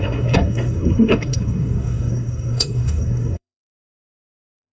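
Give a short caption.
Steel suspension hardware (leaf-spring shackles and bolts) being handled: a few light knocks.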